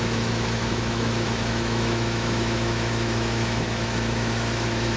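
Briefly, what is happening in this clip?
Tow boat's engine running at a steady, unchanging pitch while pulling a water skier, over a steady rushing hiss from the churning wake.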